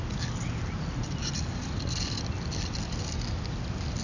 Washington Park, South Doctor Martin Luther King Junior Drive, Chicago, IL, USA - Summer Walk 1
Recorded with Zoom H2. Recording of my interactive soundwalk.
Cook County, Illinois, United States of America, 18 June 2011, 13:15